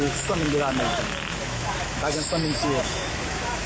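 Speech over a steady low vehicle engine rumble in the background.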